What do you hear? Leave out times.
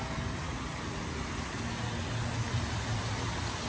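Steady splashing rush of water from rows of small ground-level fountain jets bubbling up in shallow pools, with a low rumble underneath.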